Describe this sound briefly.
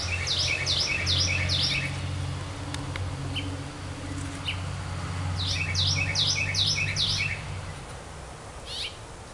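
A small bird calling.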